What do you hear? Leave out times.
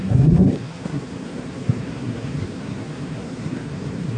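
Chevrolet Cruze 1.4-litre turbocharged four-cylinder engine idling with a steady hum.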